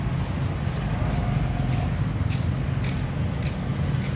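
Steady low rumble of road traffic, with sharp crackles from a small fire of burning joss paper, coming from about a second in.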